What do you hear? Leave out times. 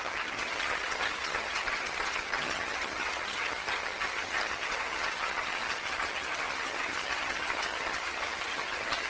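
Concert-hall audience applauding: dense, steady clapping that holds without a break.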